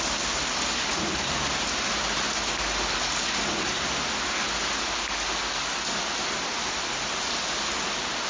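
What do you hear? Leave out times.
Heavy thunderstorm downpour, rain pouring steadily with many small drop ticks.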